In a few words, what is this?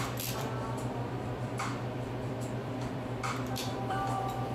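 ratchet wrench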